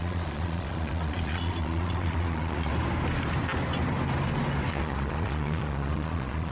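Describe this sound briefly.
Steady low rumble of road traffic, with a few faint clicks of a screwdriver working screws into a plastic mounting plate.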